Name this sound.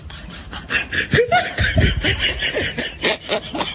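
laughter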